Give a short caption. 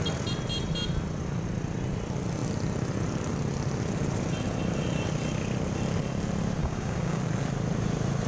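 Motorcycle engine running steadily under way, with rushing wind noise.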